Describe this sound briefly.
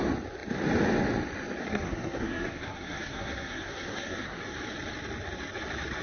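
Snowboard sliding down a groomed run of frozen spring snow, a steady scraping hiss that swells louder a few times as the board turns.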